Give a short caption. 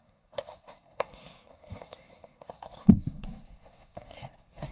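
Paper and cardboard packaging being handled: a small paper leaflet and a white cardboard box insert rustling, with scattered clicks and taps.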